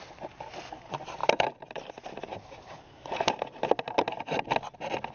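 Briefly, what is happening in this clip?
Footsteps crunching through dry leaf litter in irregular bursts, with scraping and crackling as a thick Lexan panel is carried and handled.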